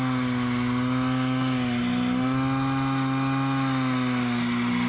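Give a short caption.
RoadPro 12-volt wet/dry canister vacuum running steadily while sucking water off a rubber floor mat.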